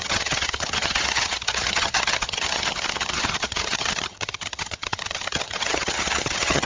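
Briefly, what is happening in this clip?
Ground fountain fireworks: a faint hiss of spraying sparks.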